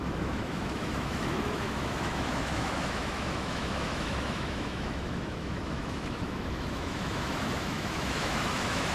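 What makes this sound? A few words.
waves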